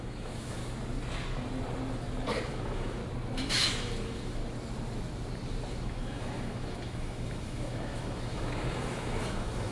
Taoyuan Station, 桃園市 Taiwan - At the station platform
At the station platform, Station broadcast message sound, Luggage, lunar New Year, birds sound
Binaural recordings, Sony PCM D100+ Soundman OKM II